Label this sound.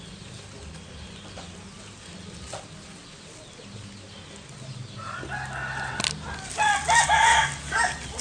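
rooster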